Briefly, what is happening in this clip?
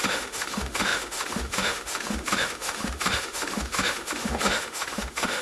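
A 90-year-old Lister B-series petrol stationary engine being turned over by its starting handle without firing.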